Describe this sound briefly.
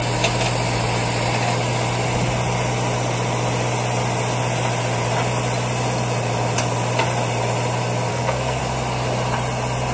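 Diesel engine running steadily at one constant speed, a low hum.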